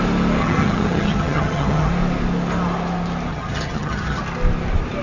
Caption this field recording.
The sound of the wind, On the streets of a small village, Zoom H6 MS